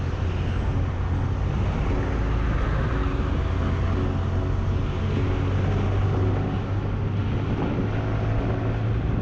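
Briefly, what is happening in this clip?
Motorbike engine running at riding speed, with wind and road noise, its note shifting up and down a few times.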